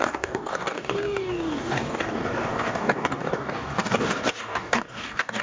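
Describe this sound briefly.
Skateboard wheels rolling on concrete, with the clack of the board hitting and landing over several attempts.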